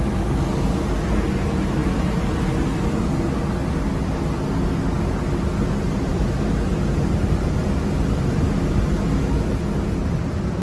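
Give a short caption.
Ferry's engines and machinery running with a steady low rumble and hum while the ship docks.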